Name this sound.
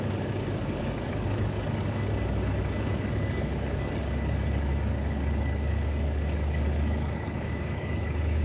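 diesel locomotive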